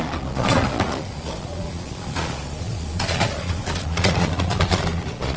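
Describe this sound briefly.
Metal baking trays clanking and sliding on steel bakery racks, several separate knocks, over a steady low hum of bakery machinery.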